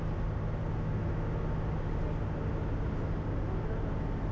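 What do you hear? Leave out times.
Intercity bus running steadily at highway speed, its engine hum and road noise heard from inside the cabin.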